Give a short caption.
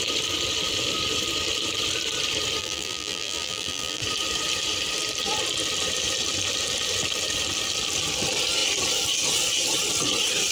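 Curry masala sizzling as it fries in a clay pot, with a wooden spatula stirring and scraping through it and a few sharp knocks.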